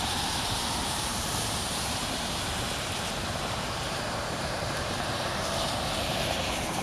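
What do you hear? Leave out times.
Traffic on a rain-soaked road.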